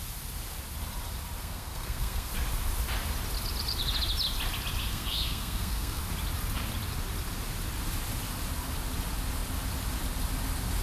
haan, stadtpark, schilf, wind, hund
morgens im stadtpark, wind im schilf, ein hund bellt
soundmap nrw:
social ambiences, topographic fieldrecordings